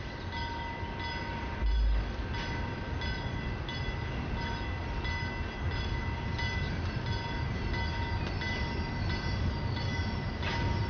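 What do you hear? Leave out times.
Diesel locomotive's air horn blowing for a grade crossing.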